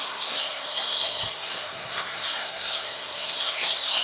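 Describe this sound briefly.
Small birds chirping faintly, many short calls overlapping, over a faint steady hum.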